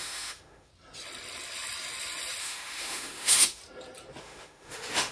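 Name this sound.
aerosol spray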